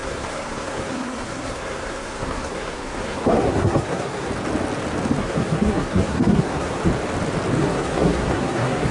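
Heavy rain falling steadily, with water pouring off a roof edge. About three and a half seconds in, a roll of thunder rumbles unevenly for a few seconds.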